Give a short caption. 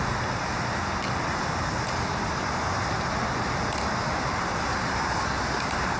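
Steady outdoor traffic noise, an even rush.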